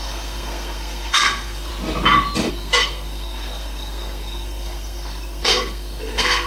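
Mushrooms and butter sizzling in a cast-iron skillet, with a utensil clinking against the pan about five times as the mushrooms are stirred.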